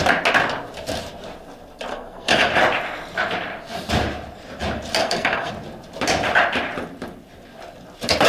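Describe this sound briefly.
Foosball table in play.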